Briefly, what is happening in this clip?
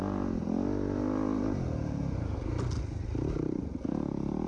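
Dirt bike engine ridden hard, heard up close from the rider's position.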